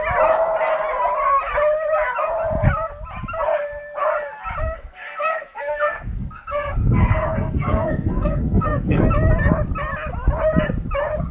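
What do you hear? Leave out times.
A pack of rabbit-hunting beagles baying together in full cry, many voices overlapping without a break: the hounds are running a rabbit on the scent.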